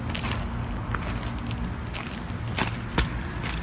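Footsteps of someone running over grass and ground litter with a handheld camera, with scattered sharp clicks and a low, steady rumble of handling noise.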